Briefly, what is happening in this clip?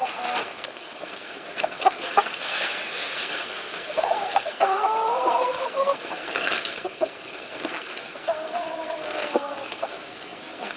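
A flock of chickens feeding on vegetable scraps.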